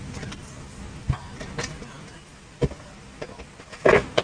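A few faint clicks and knocks from things being handled while someone rummages through stored items, with a short, louder knock a little after four seconds in.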